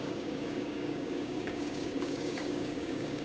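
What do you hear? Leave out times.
Countertop blender running at speed, pureeing roasted red peppers and tomatoes into a pasta sauce.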